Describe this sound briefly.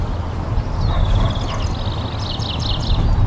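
Small birds singing, with short repeated trills and chirps, over faint outdoor background.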